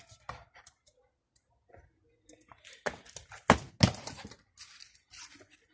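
Pomeranian puppy pushing and biting a light plastic football on stone paving: scattered scuffs, scrapes and knocks of teeth, claws and ball, with two sharper knocks a little past the middle.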